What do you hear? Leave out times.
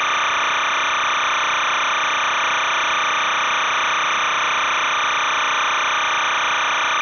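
Steady, unchanging hiss-like noise with no game sound: a featureless background that does not rise or fall with the action.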